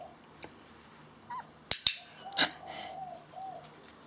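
Young puppy whining in short high-pitched whimpers while begging for a treat held above it: one whimper just after the start, then a run of four or five near the end. Two sharp clicks come close together about halfway through.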